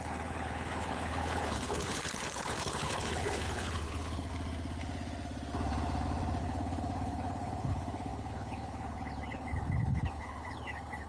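An engine running steadily with a low hum. Near the end a bird calls in quick, repeated short chirps, about three a second.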